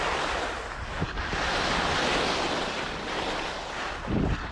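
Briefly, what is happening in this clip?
Skis sliding and scraping over hard-packed snow at speed down a steep slope: a continuous rushing hiss that swells and eases through the turns. Wind buffets the camera microphone underneath.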